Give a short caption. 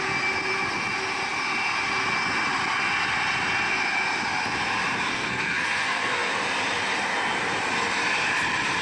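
Boeing 767-300's Rolls-Royce RB211 turbofans running at low taxi power: a steady jet rush with high whining tones.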